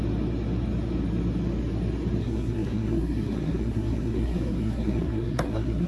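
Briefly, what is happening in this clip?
Steady low rumble of background noise.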